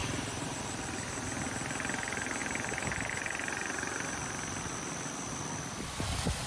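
Wind rumbling on a phone microphone outdoors, with a few sharper gusts buffeting it near the end and a faint steady high-pitched whine behind.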